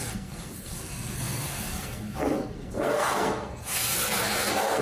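Diluted shampoo being applied to and worked into a golden retriever's wet coat: a quiet start, then several rough, hissing rubbing strokes from about two and a half seconds in.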